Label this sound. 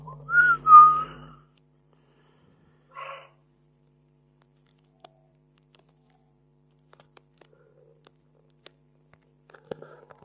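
whistle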